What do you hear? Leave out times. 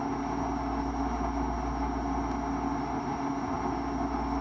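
A steady background hum with a faint high whine.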